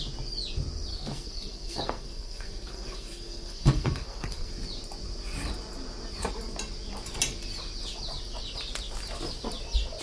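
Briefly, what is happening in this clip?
Raw green mango being shaved into thin shreds with a knife over a steel plate, in repeated short scraping strokes.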